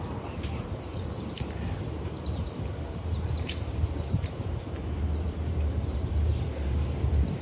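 Low, steady rumble of a passenger train approaching from a distance, growing a little stronger partway through, with short high bird chirps and two sharp clicks.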